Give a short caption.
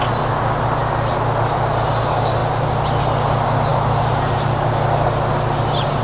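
Outdoor ambience: a steady high insect drone throughout, with scattered short bird chirps and a low steady hum underneath.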